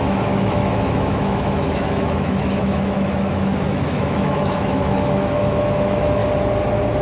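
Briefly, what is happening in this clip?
Inside a moving city bus.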